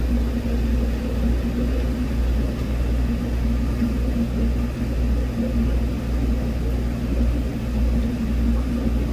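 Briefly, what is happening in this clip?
Steady low hum and rumble of aquarium sponge filters bubbling in the tanks.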